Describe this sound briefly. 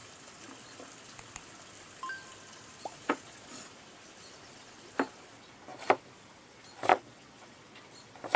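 Large kitchen knife chopping vegetables on a wooden cutting board.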